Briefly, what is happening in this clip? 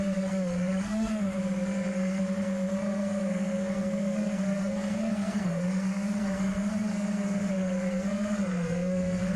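FPV freestyle quadcopter's motors and propellers whining at a steady pitch, with short dips and wobbles as the throttle changes.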